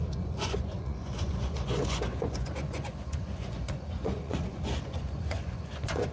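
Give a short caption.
Hands working a plastic wiring connector and reaching in around the engine.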